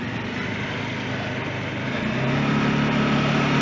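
Motorcycle riding noise in traffic: a steady rush of wind and road noise with engine hum. A steady engine drone grows louder from about halfway through.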